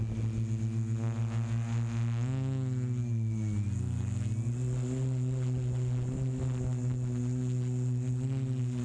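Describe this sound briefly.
Multirotor drone's electric motors and propellers buzzing in flight, heard up close from a camera mounted on the drone, with a constant high whine above.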